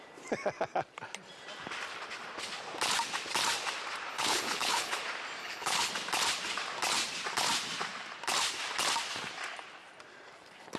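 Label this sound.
rifle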